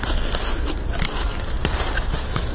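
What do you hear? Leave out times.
Footsteps crunching through dry fallen leaves on a forest floor, an irregular run of rustling crunches with a couple of sharper snaps.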